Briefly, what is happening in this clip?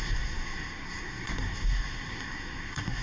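Scattered clicks of a computer mouse and keyboard, a handful of sharp, irregularly spaced taps.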